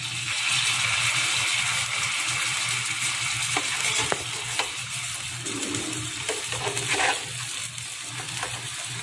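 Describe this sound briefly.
Whole fish frying in oil in a hinged double-sided pan, with a steady sizzle.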